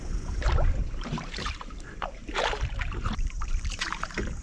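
Double-bladed kayak paddles dipping into calm water, with irregular splashes and drips about once a second as the paddlers stroke, over a steady low rumble.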